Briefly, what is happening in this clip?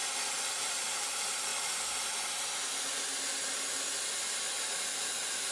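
CNC router with a Proxxon rotary-tool spindle and a 3 mm end mill cutting into MDF board: a steady high-pitched spindle whine over the rasping of the cut. Its pitch shifts a few times as the cutter moves along the outline.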